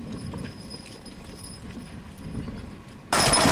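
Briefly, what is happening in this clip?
A team of two draft horses pulling a rig: hooves clopping with harness and the vehicle rattling.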